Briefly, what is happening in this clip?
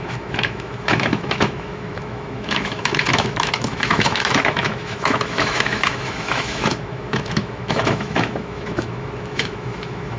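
Glossy photobook pages being flipped and handled: irregular sharp paper taps and flaps.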